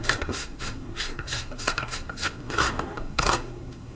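Aluminium magazine tube extension being screwed by hand onto a Mossberg 590 shotgun's magazine tube against the magazine spring: a run of irregular metal clicks and scrapes, about three a second, as the threads turn.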